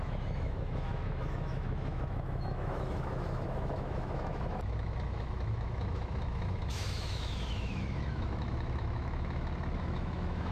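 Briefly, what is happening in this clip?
Heavy truck diesel engine running steadily.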